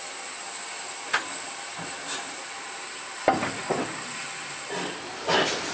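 Standing GWR 5700-class pannier tank locomotive hissing steam steadily, with two sharp metallic knocks. Near the end, the rhythmic exhaust beats of a working steam locomotive start, about two a second.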